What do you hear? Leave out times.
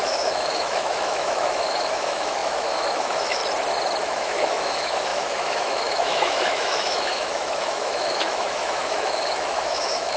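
Steady rushing of a flowing river.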